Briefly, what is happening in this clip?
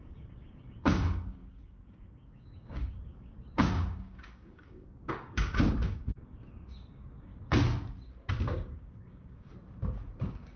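Pneumatic nail gun firing nails into wooden framing and sheathing: a dozen or so sharp knocks at uneven intervals.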